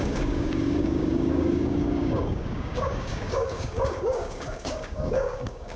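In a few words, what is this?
dog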